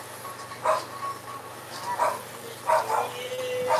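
A dog giving four short barks or yaps about a second apart, with a thin drawn-out whine starting near the end.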